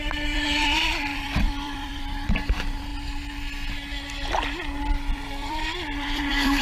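Battery-powered RC speedboat's electric motor whining steadily at speed, its pitch bumping up briefly a few times as the throttle changes, with a hiss of spray as the hull skims the water. A couple of sharp clicks stand out.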